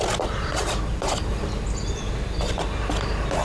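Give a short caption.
A wooden stick scraping and tapping chopped vegetables and shredded beef off a paper plate into an aluminium foil pan.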